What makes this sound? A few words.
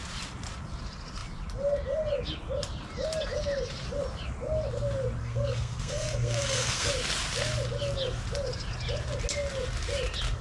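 pigeon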